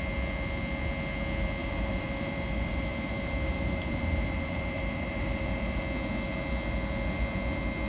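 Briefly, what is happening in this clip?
Electric hot-air charcoal lighter running steadily, its fan blowing a jet of air onto charcoal briquettes to light them: a constant whir with a steady high whine.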